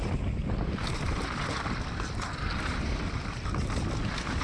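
Wind buffeting the microphone over the steady rumble of a mountain bike descending a rough dirt downhill track at speed, with a few sharp clicks and knocks from the bike.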